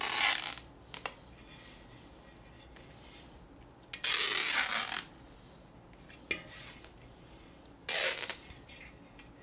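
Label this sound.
tape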